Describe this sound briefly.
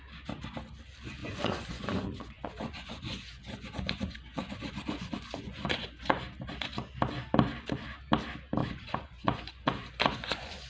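Wax crayon rubbed back and forth on paper, colouring in: quick scratchy strokes in runs with short pauses between them.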